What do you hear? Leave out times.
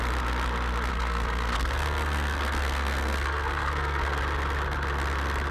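Motorcycle engine running steadily at low revs, heard close up from a camera mounted on the bike, with wind noise on the microphone.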